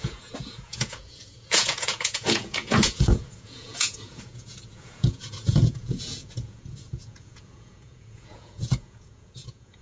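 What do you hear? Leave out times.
Kershaw 2032 Esteem slipjoint pocket knife being worked by hand: sharp clicks of the 8Cr13MoV blade snapping into its double-detent stops as it is opened and closed, with small scrapes of handling in between. The clicks come in clusters.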